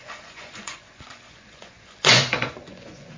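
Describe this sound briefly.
Rubber balloon rustling on a plastic bottle's neck.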